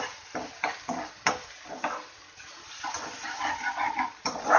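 Chicken, peas and potato sizzling in hot oil in a non-stick wok while a slotted metal spatula stir-fries them, with repeated scrapes and taps of the spatula against the pan.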